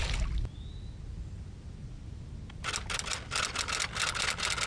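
Fishing reel being cranked to retrieve a crankbait: a quick run of rapid mechanical clicking about three seconds in, lasting about two seconds. It follows a brief rush of noise at the start.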